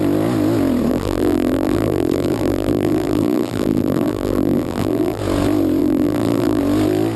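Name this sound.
motorcycle engine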